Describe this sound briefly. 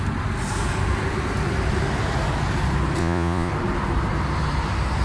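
A vehicle engine idling steadily, with a low even hum and a few faint clicks and taps over it.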